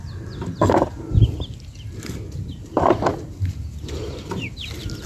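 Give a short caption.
Bricks knocking against the plastic bed of a toy dump truck as they are loaded by hand.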